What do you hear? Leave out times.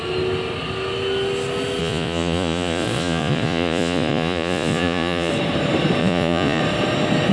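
Keikyu 1500 series electric train, car DeHa 1575, heard on board: its Mitsubishi VVVF inverter and traction motors whine in several tones that rise together in pitch as the train accelerates, over the rumble of wheels on rail.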